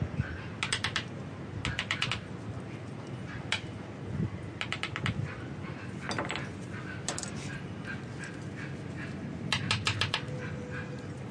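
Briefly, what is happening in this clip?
Hand chisel carving into a bonsai trunk's wood, giving repeated short bursts of rapid crackling clicks as the blade bites and splits the fibres.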